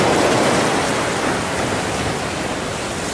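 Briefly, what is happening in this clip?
Sea surf on a sandy beach.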